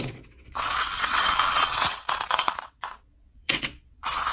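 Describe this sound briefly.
Small metal charms jangling and clinking as a hand stirs through them in a glass bowl, in three bouts with short pauses and a few single clicks in between.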